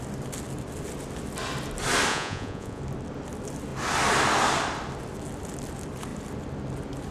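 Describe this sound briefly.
Clear plastic wrap around a spiral-bound booklet crinkling as the booklet is handled.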